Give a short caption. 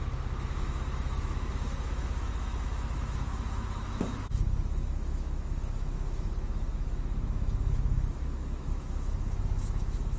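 Boat's inboard engine running at idle, a steady low drone with an even pulsing throb.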